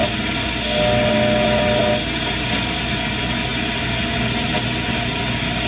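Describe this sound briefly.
Vintage Norelco Bi-Ampli tube radio tuned to shortwave, playing a steady hiss of static and band noise from its speaker. A few thin whistling tones come and go through it.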